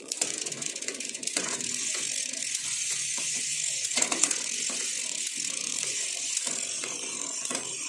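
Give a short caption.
Mountain-bike drivetrain turned by hand on a stand: a Shimano 12-speed chain running smoothly over the rear cassette, with the rear hub's ratchet ticking.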